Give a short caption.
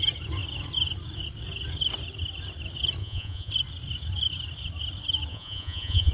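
Insects chirping steadily: a high, evenly pulsed trill that runs on without a break, over a low rumble.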